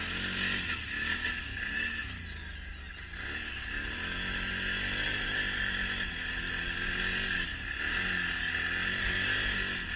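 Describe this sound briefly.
Can-Am Renegade XMR 1000's V-twin engine running under changing throttle, its pitch rising and falling as the ATV is ridden.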